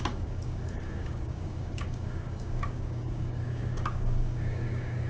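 A handful of sharp computer mouse clicks, a few seconds apart, over a low steady hum.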